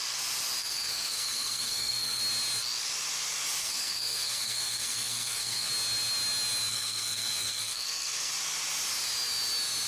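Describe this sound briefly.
Angle grinder running with a steady high whine while grinding metal on a bench vise body; its pitch sags under load and rises again several times as the disc eases off the work.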